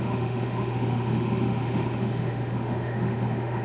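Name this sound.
machine hum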